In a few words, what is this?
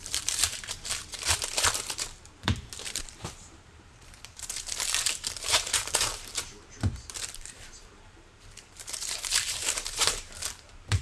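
card pack wrapper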